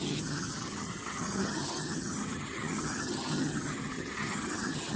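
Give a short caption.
Upholstery tool of a hot-water extraction machine pulled across fabric.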